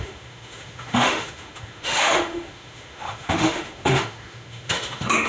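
Repeated short scraping swishes, roughly one a second, from working wet concrete mix with a hand tool while it is poured into the countertop formwork.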